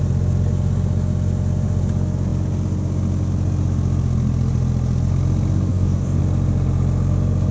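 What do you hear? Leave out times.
Sonalika DI 42 RX tractor's diesel engine running steadily under load, heard from the driver's seat.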